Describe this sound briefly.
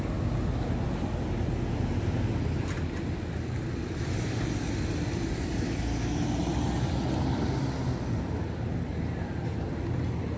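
Street traffic: a steady, low engine hum from motor vehicles.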